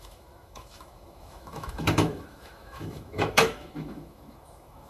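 Car hood being released and lifted: a clunk of the latch and panel about two seconds in, then a couple of sharper metallic clicks and knocks around three and a half seconds.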